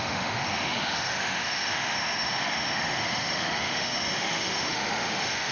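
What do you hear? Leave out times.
Bombardier Challenger 300-series business jet taxiing, its two rear-mounted Honeywell HTF7000 turbofans running with a continuous rush and a thin high whine.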